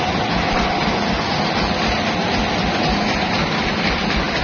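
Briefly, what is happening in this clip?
Band sawmill machinery running with a steady engine-like drone.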